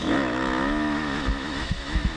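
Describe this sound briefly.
Dirt bike engine ridden hard on a motocross track, the pitch rising and falling with the throttle.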